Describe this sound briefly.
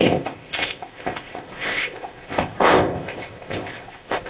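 Metal clanks and clatter as a red-hot part is lifted with tongs out of a small electric heat-treating furnace, set down on the bench, and the furnace door is shut.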